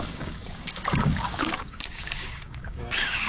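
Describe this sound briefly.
Water sloshing against a fishing kayak's hull with low rumble on the microphone, and a few sharp clicks and knocks from a baitcasting rod and reel being handled.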